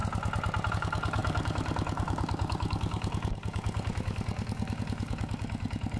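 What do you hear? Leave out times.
Kubota SV140 single-cylinder diesel engine of a two-wheel walking tractor running steadily with a regular quick thudding beat as it pulls a trailer across a field.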